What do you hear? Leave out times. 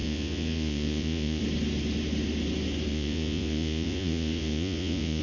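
Cessna 150's Continental O-200 four-cylinder engine and propeller droning steadily in flight, heard inside the cabin.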